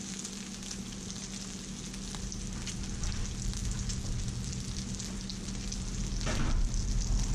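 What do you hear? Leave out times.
Chorizo refried beans and bacon sizzling steadily on a hot Blackstone flat-top griddle, with a low rumble under the sizzle that fades and returns.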